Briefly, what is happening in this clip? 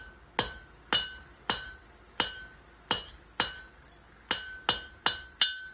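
Hand hammer striking red-hot quarter-inch steel bar on an anvil while forging a nail, each blow with a short metallic ring.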